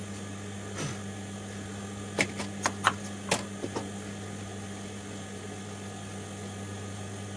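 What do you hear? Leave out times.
Steady low electric hum of an industrial sewing machine's motor running idle, with no stitching.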